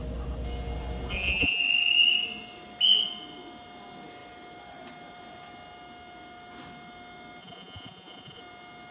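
Rumble of a sped-up Tobu 100 series Spacia ride that cuts off suddenly about a second in. A conductor's whistle then blows twice, a longer slightly rising blast and a short sharp one, over the steady hum of the train standing at the platform.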